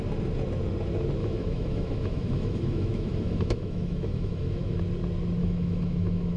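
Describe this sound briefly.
Loud rumble of airflow and airframe in a glider's cockpit on final approach to a grass strip.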